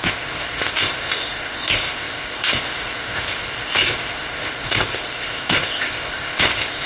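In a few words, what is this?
blade chopping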